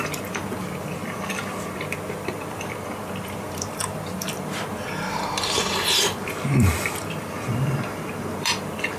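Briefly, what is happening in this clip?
Someone eating stew with a metal spoon from a ceramic bowl.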